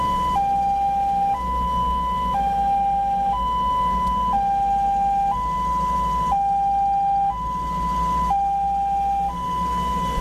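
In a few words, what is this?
ambulance siren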